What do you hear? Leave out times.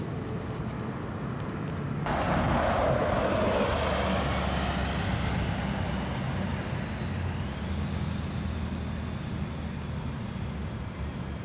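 City street traffic ambience: a steady hum of vehicle engines.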